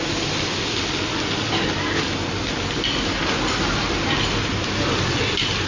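Fried rice being stir-fried in a steel wok: a metal spatula scrapes and clinks against the wok a few times over a steady low roar from the wok burner.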